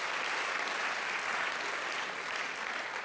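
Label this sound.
audience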